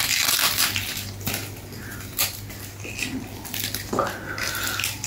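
Dry onion skin crackling and tearing as it is peeled off by hand: faint soft rustles, a little louder in the first second, with one sharper crackle about two and a half seconds in.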